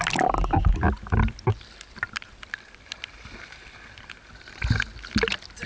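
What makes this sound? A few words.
water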